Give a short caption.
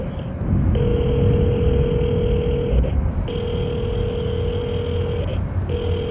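Phone ringback tone from a call going unanswered.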